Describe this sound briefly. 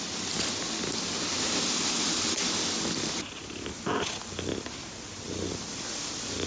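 Domestic cat purring close up.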